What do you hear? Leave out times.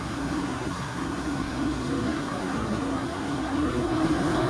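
Drive motor of a spinning dragon-gondola tower ride running with a steady mechanical hum.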